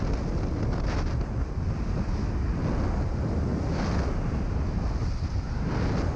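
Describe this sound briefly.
Strong wind buffeting the microphone: a loud, steady low rumble with rushing noise over it and no break.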